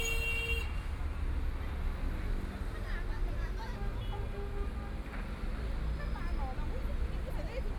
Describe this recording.
Traffic Sound, Ambulance warning sound, Binaural recording, Zoom H6+ Soundman OKM II